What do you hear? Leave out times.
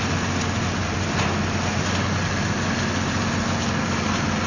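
Tractor engine running steadily under load, driving a rear-mounted forestry mulcher whose spinning rotor shreds brush and saplings, with scattered cracks of splintering wood.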